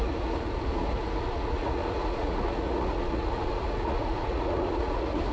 Tambon Thong Chai, Amphoe Bang Saphan, Chang Wat Prachuap Khiri Khan, Thailand - Toilette im Zug nach Surathani
Rattling and resonances of the toilette pipe in the train from Bangkok to Surathani, with a few occasional horn blowings.
5 August 2017